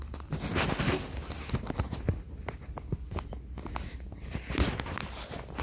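Footsteps scuffing over a gritty, sawdust-strewn concrete floor: an irregular run of soft steps and scrapes, with one sharper click about four and a half seconds in.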